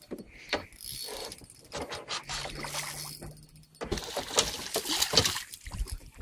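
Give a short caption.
Fishing reel winding in line with rapid mechanical clicks, and water splashing as a hooked salmon thrashes at the surface beside the boat.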